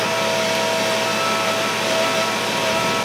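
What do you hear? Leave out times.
Wheeled log loader's engine and hydraulics running steadily with a whining tone as the grapple swings logs.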